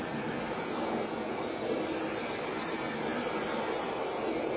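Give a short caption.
Steady rushing noise from a motion-simulator ride's film soundtrack, holding an even level throughout.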